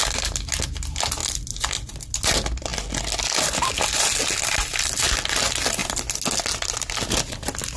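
Foil wrapper of a Score football card pack being torn open and crinkled, a dense crackling that stops about seven and a half seconds in.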